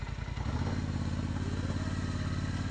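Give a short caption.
Polaris Sportsman 850 ATV's twin-cylinder engine running, its pitch rising and falling several times as the throttle is opened and closed.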